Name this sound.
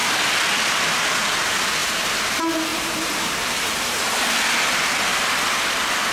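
tram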